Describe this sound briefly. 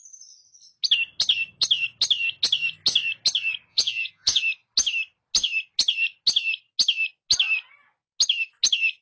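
Long-tailed shrike (pentet) singing.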